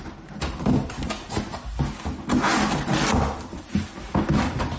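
Cardboard box being opened by hand: the flaps and a packing sheet are lifted and folded back, with cardboard scraping, paper rustling and a few sharp knocks, the loudest past the halfway point.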